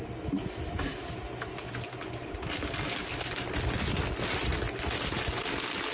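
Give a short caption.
Clear plastic bag crinkling as a hand lifts a plastic-wrapped skein of yarn out of a cardboard box.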